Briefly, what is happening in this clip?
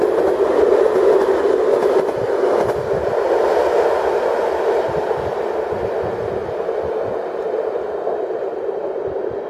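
Electric locomotive-hauled passenger train passing on the rails.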